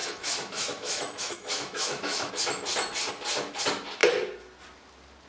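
Ratchet wrench clicking rapidly, about five strokes a second, as the upper bolt of a moped's rear shock absorber is done up tight. It ends in one sharp click about three and a half seconds in, then stops.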